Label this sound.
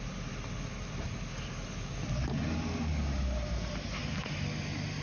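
car engine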